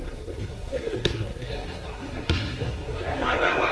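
Two sharp thuds of a soccer ball being kicked on indoor turf, about a second and a quarter apart, with players calling out to each other.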